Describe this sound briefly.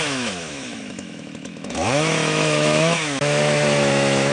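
Two-stroke chainsaw running and cutting through tree branches, its engine revved up and down repeatedly.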